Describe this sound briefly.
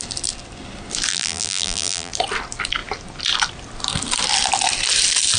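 Close-miked eating of raw beef bibimmyeon: wet chewing with many crisp crunches and clicks of biting.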